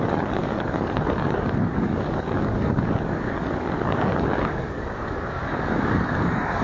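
Wind buffeting the microphone over the rumble of a vehicle driving along the road.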